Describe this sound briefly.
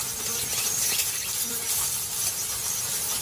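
Steady hissing outdoor ambience of a grassland, with no distinct events.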